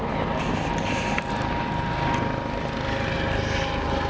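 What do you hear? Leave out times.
A low-flying aircraft passes overhead with a loud, steady engine drone.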